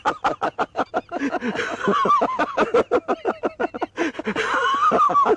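Two men laughing heartily in a long run of rapid ha-ha bursts, several a second.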